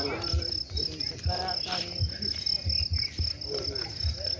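Crickets chirping in a steady, rapidly pulsing high trill, with faint voices and occasional low thumps.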